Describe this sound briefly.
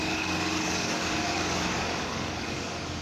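A loaded goods truck's engine running as the truck drives through floodwater flowing over the road, its wheels churning up spray.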